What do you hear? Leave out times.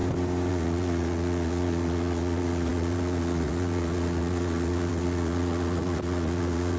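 Outboard motor driving an inflatable PVC boat at speed: a steady engine note with water and wind noise.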